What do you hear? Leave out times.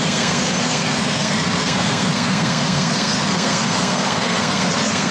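Forest ambience recording.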